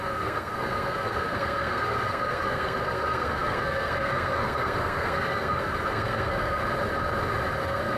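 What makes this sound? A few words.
vehicle engine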